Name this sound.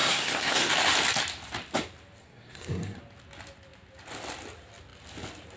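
fabric rustle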